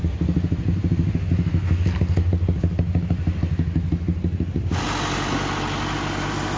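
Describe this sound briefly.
An engine idling with a deep, even throb.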